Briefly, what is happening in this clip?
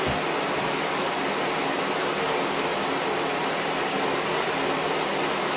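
Frying pan of onions and peppers sizzling softly in evaporating stock: a steady low hiss.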